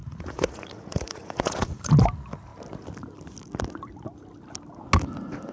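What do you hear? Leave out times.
Muffled water sloshing and gurgling against an underwater camera.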